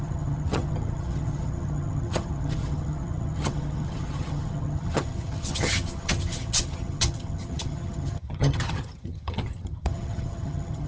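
Scattered light knocks and taps over a low steady hum in a small bare room, bunching together a little past halfway, with one louder thump about nine and a half seconds in.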